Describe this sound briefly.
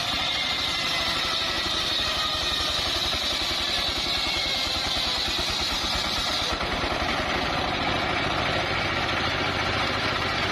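Single-cylinder diesel engine running steadily, driving a homemade circular saw bench whose blade rips planks from a log.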